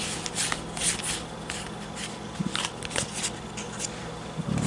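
Yu-Gi-Oh! trading cards sliding and snapping against one another as a handful is flipped through card by card, a string of short papery swishes and clicks. A soft low thump comes near the end.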